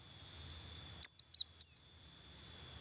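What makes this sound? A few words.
white-eye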